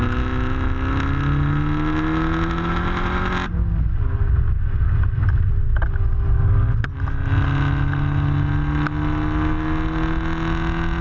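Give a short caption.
Opel Corsa OPC Nürburgring's turbocharged 1.6-litre four-cylinder exhaust at full acceleration through the gears.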